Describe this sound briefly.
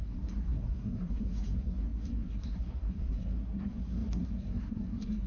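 Steady low rumble of a moving express train, heard from inside an AC three-tier sleeper coach, with a few faint clicks and rattles over it.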